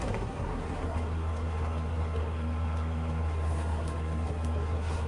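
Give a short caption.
Inside a New Flyer DE60LF hybrid articulated bus: the Caterpillar C-9 diesel's steady low drone with the GM-Allison EP50 hybrid drive's whine gliding down in pitch.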